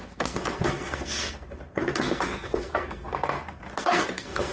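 Cardboard box and clear plastic sleeve being handled: irregular rustling, scraping and light knocks as a camera box is slid out of its packaging.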